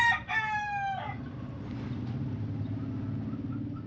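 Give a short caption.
Gamecock roosters crowing.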